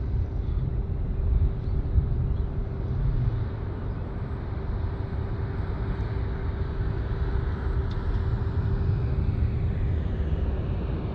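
Jet engines of a departing Airbus A380: a steady rumble with a constant hum and a faint high whine above it.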